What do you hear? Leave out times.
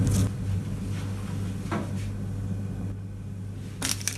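Kitchen handling sounds over a steady low hum: food and utensils moved on a wooden cutting board and pans set down.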